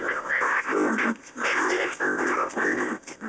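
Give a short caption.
Yorkshire terriers growling almost without pause in rough play over a tug toy, the growls rising and falling with short breaks between them.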